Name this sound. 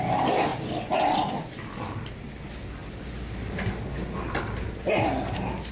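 puppy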